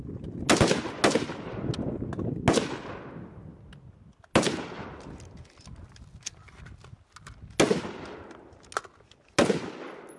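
Single rifle shots from AR-pattern rifles on an outdoor firing line. Six loud shots come at irregular spacing, from about half a second to three seconds apart, each trailing off in an echo, with fainter shots from other rifles along the line in between.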